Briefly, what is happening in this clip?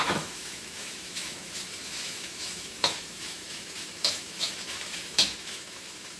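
Thin-sliced beef searing in a smoking-hot wok: steady sizzling.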